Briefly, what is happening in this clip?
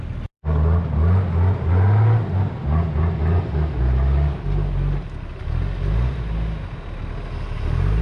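Engine of a lifted off-road 4x4 revving in repeated surges under load as it crawls through deep mud and ruts, its pitch rising and falling with the throttle.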